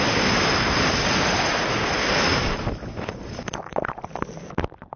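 Loud rushing of breaking surf and wind buffeting an action-camera microphone. About three seconds in, the rush drops to a muffled, quieter churning as the camera goes under water, with a few sharp knocks near the end.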